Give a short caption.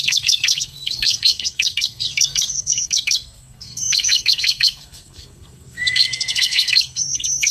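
Bar-winged prinia (ciblek) singing in several long bursts of rapid, high chirping notes, each burst opening with a short, lower held note, with scattered single chirps between the bursts.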